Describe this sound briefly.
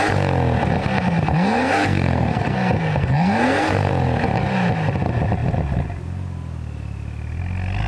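BMW F87 M2's N55 turbocharged inline-six revved through a Fi Exhaust valvetronic catback with the exhaust valves open. Three sets of quick throttle blips from idle, each rev rising sharply and falling back, with idle between the sets.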